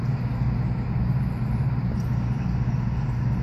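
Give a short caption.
Steady low electrical hum of aquarium equipment.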